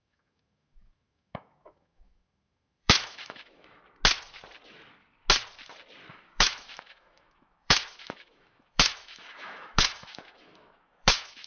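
A few faint clicks, then eight suppressed shots from a short-barrelled 5.56 AR-15 fitted with a homemade Form 1 suppressor, fired at a steady pace of about one shot a second. Each shot is a sharp crack followed by a ringing echo that dies away before the next.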